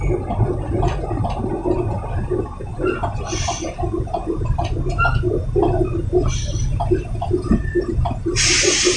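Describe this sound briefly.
Trailer truck's diesel engine running, heard inside the cab, with irregular rattling over a low rumble.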